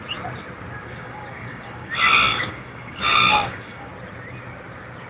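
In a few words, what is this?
bird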